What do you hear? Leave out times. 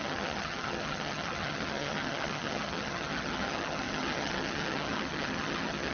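Steady, even rush of cascading water from Bash Bish Falls and its stream, with no breaks or separate events.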